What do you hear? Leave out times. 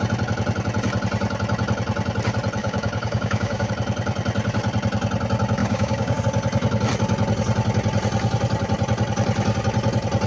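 Outrigger boat's engine idling steadily with a fast, even beat.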